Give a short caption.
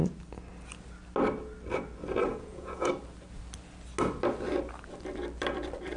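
Irregular metallic clinks and taps as an adjustable wrench is handled and fitted against the steel frame and standoff nut of a 1920s Monroe mechanical calculator while a standoff is tightened.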